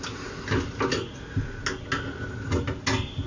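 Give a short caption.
Irregular small clicks and taps of a screwdriver and fingers working at a freezer's wire shelf and its trim piece.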